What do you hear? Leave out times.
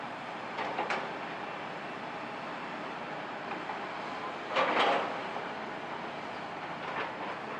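Freight train tank cars rolling past.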